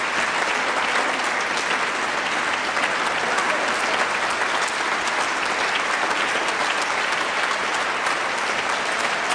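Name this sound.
audience applause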